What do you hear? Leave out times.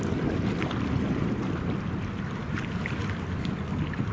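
Steady riverside ambience: a low rumble with wind and water noise, and a few faint ticks scattered through it.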